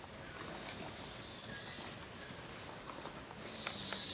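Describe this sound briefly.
Steady high-pitched insect drone from the tropical forest, with a few faint clicks.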